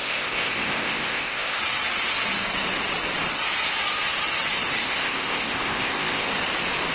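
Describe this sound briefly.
Handheld electric tile cutter (marble cutter) running and cutting through a white ceramic wall tile: a loud, steady grinding hiss with a high whine.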